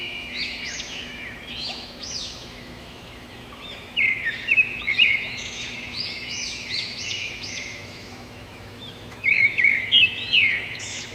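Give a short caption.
Birds singing and chirping steadily.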